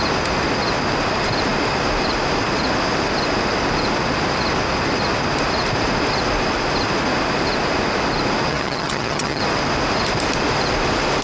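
Night ambience: a cricket giving a short, high chirp about every two-thirds of a second over a steady outdoor hiss, with a few faint crackles from a campfire.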